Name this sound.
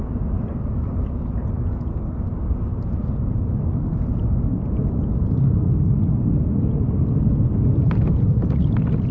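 kayak hull water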